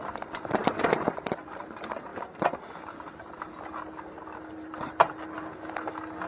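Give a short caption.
Bicycle rattling and clicking as it rolls over a rough lane of broken bricks and dirt.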